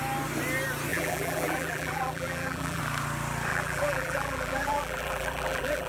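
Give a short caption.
Small-engine pressure washer running steadily under the hiss of its water spray.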